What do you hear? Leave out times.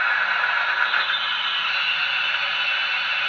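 Steady steam hiss from a Dapol Large Prairie model locomotive's DCC sound decoder (Jamie Goodman sound file on a LokSound 5), played through a small speaker in the smokebox while the locomotive stands still.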